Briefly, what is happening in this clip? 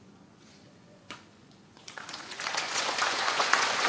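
The last held chord of a guzheng and Chinese orchestra fades away, and a single click follows.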